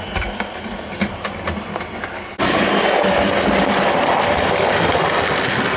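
Hornby OO gauge BR Standard Class 2MT model steam locomotive running along the track: its small electric motor whirring, with rapid light clicking from the wheels on the rails. It gets louder about two and a half seconds in.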